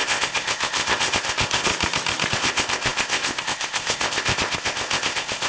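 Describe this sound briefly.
G36 airsoft electric gearbox firing BBs on full auto.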